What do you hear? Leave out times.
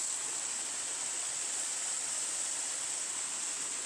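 Small mountain stream cascading over mossy rocks: a steady rush of running water, growing slightly louder as it gets closer.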